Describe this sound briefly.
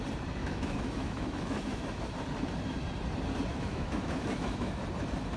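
CSX open-top coke hopper cars rolling past close by: a steady, loud rumble and clatter of steel wheels on the rails, with no break.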